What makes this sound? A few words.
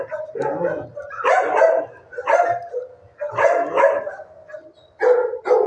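dog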